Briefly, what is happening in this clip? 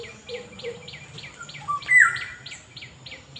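Outdoor wildlife calls.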